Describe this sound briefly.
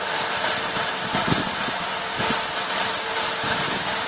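Demolition machinery running steadily: a constant engine hum with a steady tone and a broad hiss over it.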